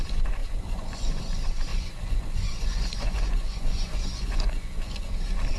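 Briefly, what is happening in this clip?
Paddling a fishing kayak: a heavy low rumble of wind and water on the kayak-mounted camera, with scattered clicks and knocks from the paddle and fittings.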